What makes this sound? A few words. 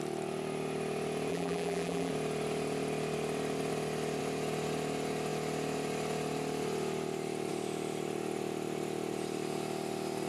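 air compressor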